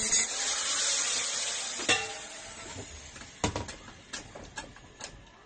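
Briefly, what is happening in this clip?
A handheld electric power tool runs against a metal frying pan with a loud steady whine.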